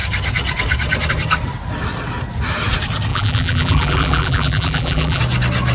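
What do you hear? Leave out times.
Cattail hand-drill spindle spun between the palms, grinding into a cottonwood fireboard for a friction fire: a fast, continuous scratchy rubbing.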